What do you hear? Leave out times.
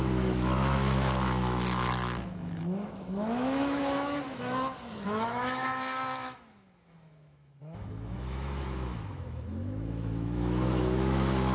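Side-by-side UTV race buggies' engines revving hard as they pass on a dirt track, the pitch rising and falling over and over as the drivers get on and off the throttle. There are several separate passes, with brief quieter gaps between them.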